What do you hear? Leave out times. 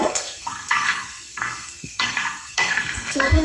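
Metal spoon stirring and scraping in a nonstick frying pan, clicking against the pan several times, over a light sizzle of chopped onions frying in oil.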